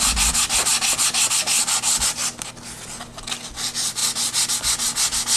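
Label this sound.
sanding block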